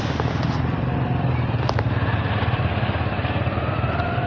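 Speedboat engine running steadily at speed, a low hum, with a faint whine rising in pitch over the last couple of seconds as the boat approaches.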